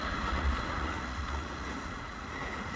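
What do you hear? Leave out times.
Snowboard sliding and carving down a groomed slope, its base and edges scraping over the snow in swells, with wind rushing over the camera's microphone.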